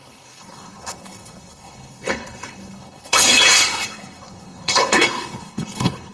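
Metal pot lid clattering and clinking against a metal cooking pot: one loud clatter with ringing about three seconds in, then a few lighter clinks. Underneath is the low sound of the curry boiling in the pot.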